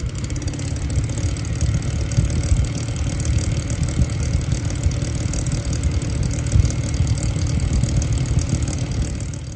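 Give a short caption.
Mainstays plastic clip fan switched on with a click.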